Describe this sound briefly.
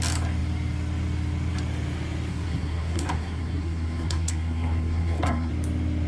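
Small socket ratchet clicking in short, irregular strokes as the 8mm nuts on an alternator's rear terminals are given a light tightening. A steady low hum runs underneath.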